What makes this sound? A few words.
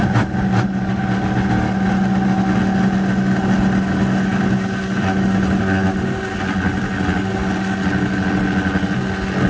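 CNC router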